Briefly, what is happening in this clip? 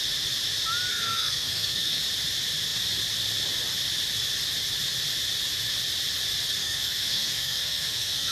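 Steady high-pitched insect chorus droning without a break.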